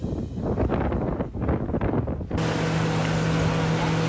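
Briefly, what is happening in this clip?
A boat's engine running with a steady hum, amid wind and water noise; the sound shifts abruptly a few times, as between shots.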